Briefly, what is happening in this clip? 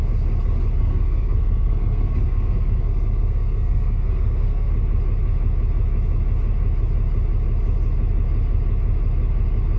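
Double-decker bus engine idling steadily while the bus stands still, heard from inside the upper deck as an even low hum.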